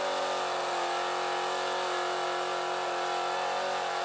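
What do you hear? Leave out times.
Engine of a lifted mud truck on tractor tires, held at high revs while it plows through a deep mud pit.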